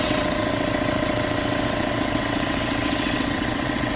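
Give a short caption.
Small-cup PointZero gravity-fed airbrush spraying paint, a steady hiss of air over a steady hum.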